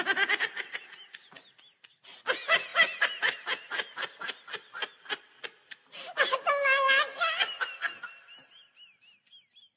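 A person laughing in high-pitched giggles, in several long fits with short breaks, trailing off into faint squeaky laughs near the end.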